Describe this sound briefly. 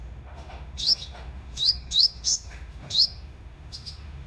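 Purple sunbird singing: high, fast trills alternate with runs of sharp rising chirps, ending in a long run of quick short notes.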